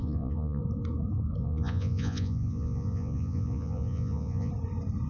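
Steady low rumble inside a jet airliner's cabin on approach to landing, engine and airflow noise with the flaps extended, under a faint steady hum.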